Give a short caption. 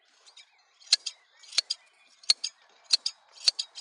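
Large scissors snipping wool away from around a sheep's curled horn.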